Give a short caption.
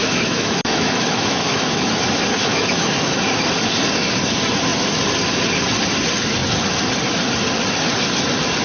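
An engine running steadily.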